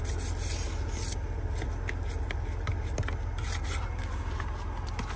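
Packed snow and ice being scraped and knocked off a truck trailer's marker lights: repeated short scrapes and light knocks over the steady low hum of the truck idling.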